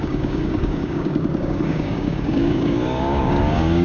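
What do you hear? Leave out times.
A 2003 Aprilia MX125's single-cylinder two-stroke engine under riding load.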